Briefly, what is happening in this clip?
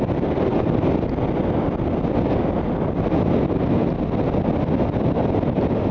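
Steady rushing wind noise on a helmet camera's microphone while skiing downhill.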